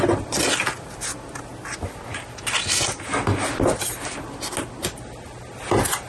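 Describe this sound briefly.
Hands handling small paper pieces and embellishments on a wooden tabletop: scattered light paper rustles, taps and clicks.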